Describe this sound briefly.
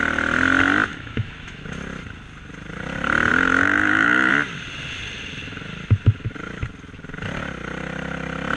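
Dirt bike engine revving in repeated bursts as the throttle is opened and closed, its pitch rising with each burst and dropping back between them.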